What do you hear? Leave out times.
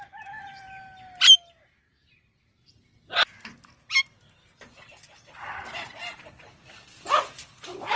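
Parrots giving loud, harsh screeching calls, singly and in quick runs of two or three, each call arching up and down in pitch.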